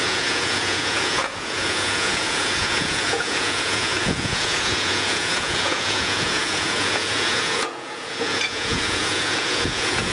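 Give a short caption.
Iron worker (multi cutter) running: a steady machine whir and hum from its motor and drive, with a few sharp knocks.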